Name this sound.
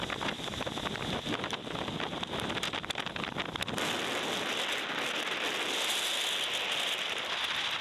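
wind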